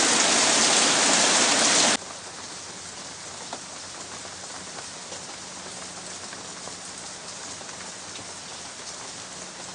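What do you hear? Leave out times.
Heavy rain pouring down on tree and shrub foliage, a loud steady hiss.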